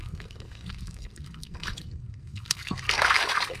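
Largemouth bass let go by hand into shallow water, with a splash and slosh of water near the end, over a steady low rumble.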